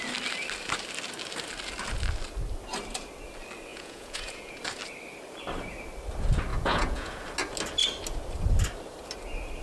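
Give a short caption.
Scattered clanks and knocks of metal gear and tie-down straps being handled at a trailer.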